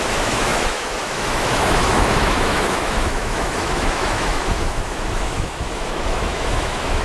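Sea waves surging in and crashing over rocks, foaming through the gaps between them, with wind buffeting the microphone as a low rumble.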